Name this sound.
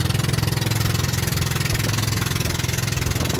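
engine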